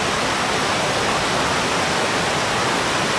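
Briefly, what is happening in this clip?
Rain-swollen mountain stream rushing over rocks and rapids: a steady, even roar of white water.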